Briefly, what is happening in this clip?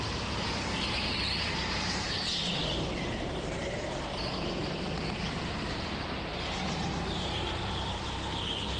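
Go-kart engine heard onboard, running hard throughout, its pitch rising and falling as the throttle goes on and off.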